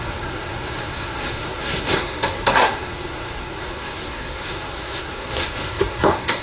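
Kitchen knife cutting lemons on a plastic cutting board. There is a short run of knocks of the blade against the board about one and a half to two and a half seconds in, and another near the end, the loudest of them.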